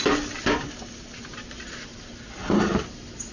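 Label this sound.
birds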